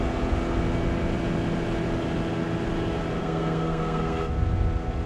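A 30 hp outboard motor running at speed, driving a small open boat across the water: a steady drone over the rush of water and wind. Near the end it turns duller and a little quieter.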